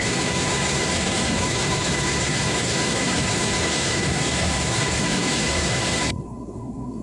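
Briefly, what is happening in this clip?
Water spilling over a small weir into a creek pool.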